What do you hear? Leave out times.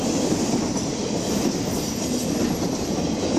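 Intermodal freight train of truck trailers on flatcars rolling past close by: a loud, steady rumble and clatter of steel wheels on the rails. Brief high wheel squeals come and go.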